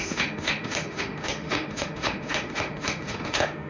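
Tarot deck being shuffled by hand: a quick, even run of soft card clicks, about five a second, that stops shortly before the end.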